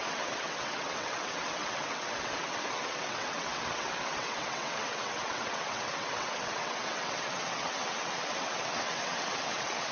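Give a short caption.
A small rocky river running over rapids: a steady rush of water.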